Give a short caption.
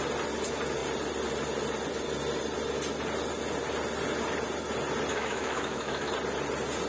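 Truck-mounted borewell drilling rig running under load: its engine and air compressor driving the drill, with air blowing muddy water out of the bore.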